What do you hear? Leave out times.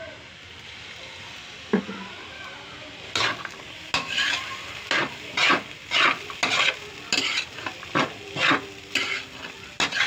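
A metal spatula scraping and clanking against a metal wok as fried rice is stirred and tossed.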